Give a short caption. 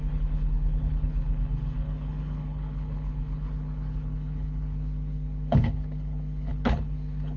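Steady low electrical hum on a surveillance camera's audio.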